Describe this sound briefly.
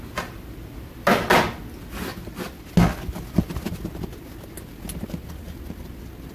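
Hands shaping whole wheat bread dough on a silicone baking mat: soft pats and rubbing of dough.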